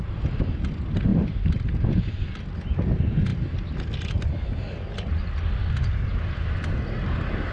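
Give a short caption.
Wind rumbling on the microphone of a bicycle on the move, with small clicks and rattles.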